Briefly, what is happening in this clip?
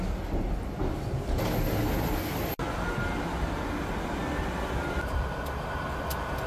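Steady low rumble and hiss of aircraft air-conditioning and ground equipment during boarding.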